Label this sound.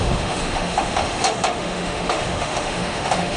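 hand tools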